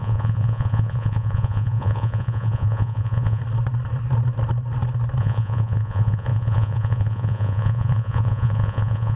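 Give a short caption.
DN ice yacht's steel runners sliding fast over smooth ice, a steady low rumble carried through the hull, with wind noise over it.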